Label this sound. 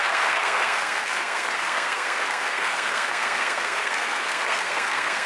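applause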